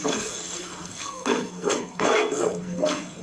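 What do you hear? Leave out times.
Perforated steel spoon scraping and clinking against a non-stick frying pan as chopped vegetables and sauce are stirred and tossed, over a light sizzle of frying.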